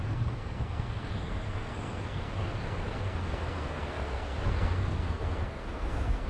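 Wind buffeting the microphone, a low uneven rumble over a steady rushing hiss.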